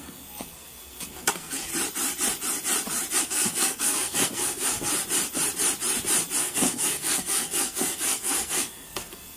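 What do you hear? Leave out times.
Coconut flesh grated by hand on a flat metal grater.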